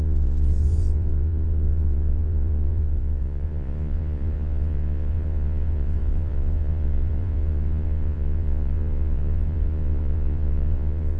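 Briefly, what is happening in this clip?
Car driving on an open road, heard from inside the cabin: a steady low rumble of engine and tyres.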